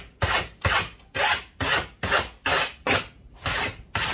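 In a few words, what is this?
file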